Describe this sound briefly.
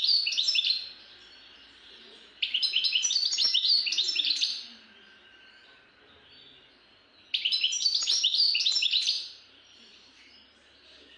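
European goldfinch singing.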